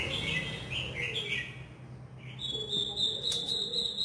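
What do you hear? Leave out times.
Recorded bird calls played through a horn loudspeaker from a bird-trapping amplifier.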